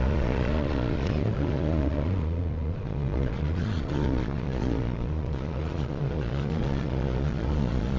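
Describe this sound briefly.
Single-cylinder ATV engine running under load while riding over loose gravel, its note rising and falling with the throttle.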